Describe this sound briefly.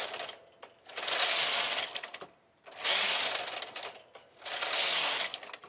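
Lace carriage of a Brother KH970 knitting machine pushed back and forth along the needle bed.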